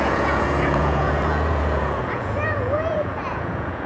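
Mercedes-Benz O530 Citaro city bus's diesel engine pulling away from a stop, its low steady hum dropping off about two seconds in as the bus moves away. People's voices are heard over it.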